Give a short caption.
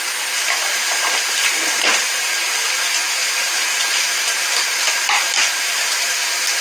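Steady hiss of a kitchen tap running over canned corn in a colander, with a few short crinkles and taps as a seasoning packet is handled.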